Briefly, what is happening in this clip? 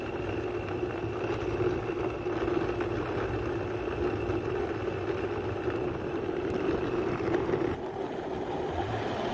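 Clinks and knocks of a blender jar being handled with chopped fruit inside.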